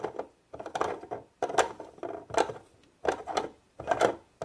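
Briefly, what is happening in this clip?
Plastic tree trunk of a Play-Doh playset being screwed by hand into its threaded plastic base, plastic on plastic.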